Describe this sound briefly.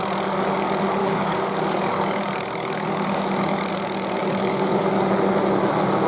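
Hughes 500E (MD369E) helicopter hovering low and close overhead: the steady drone of its turboshaft engine and five-blade main rotor.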